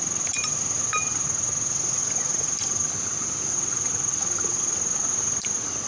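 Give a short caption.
Steady high-pitched drone of insects, with a fainter, lower steady tone beneath it over a light hiss.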